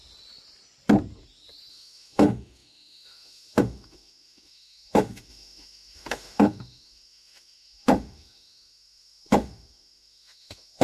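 Eight heavy blows on wood, evenly spaced about one and a half seconds apart, each a sharp thud that dies away quickly. A steady high insect drone runs underneath.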